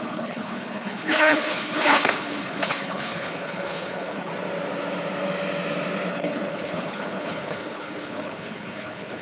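Heavy logging machinery engines running steadily at a distance, a constant drone with a held pitch. About a second and a half in a brief louder pitched squeal-like sound rises over it, ending in a sharp knock.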